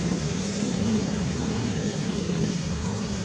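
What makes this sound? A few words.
background noise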